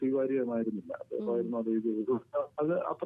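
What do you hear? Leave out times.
Speech only: a person talking steadily, with short pauses between phrases.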